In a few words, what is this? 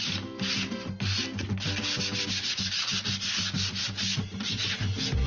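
sandpaper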